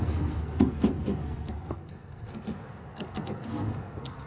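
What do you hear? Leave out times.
Scattered light clicks and scrapes of gloved hands handling metal parts and tools in a furnace compartment, over a steady low rumble.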